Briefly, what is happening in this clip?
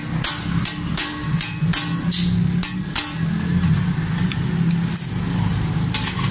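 Hammer tapping a punch against the metal hub plate of a pedestal fan's blade assembly.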